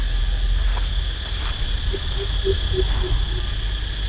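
A coucal calling: a short run of about six deep hooting notes, evenly spaced and fading away, over a steady high drone of insects.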